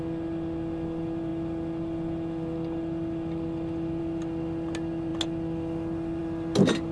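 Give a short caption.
Pump-hoist truck's engine and hydraulic hoist running at a steady pitch as the deep-well pump and pipe are raised.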